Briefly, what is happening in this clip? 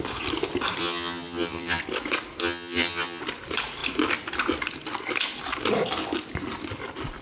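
Close-up eating sounds of boiled chicken eaten by hand: wet chewing, lip smacking, and sucking and tearing meat off the bones.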